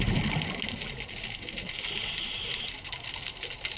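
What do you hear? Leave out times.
Scuba breathing through a regulator heard underwater.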